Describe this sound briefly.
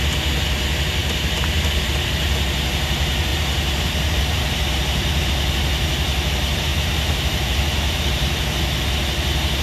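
Steady low rumble with an even hiss inside a Rolls-Royce Ghost's cabin, the car switched on and running.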